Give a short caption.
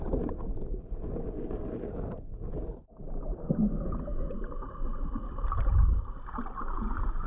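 Underwater sound while snorkeling: muffled sloshing and gurgling of water moving past the camera.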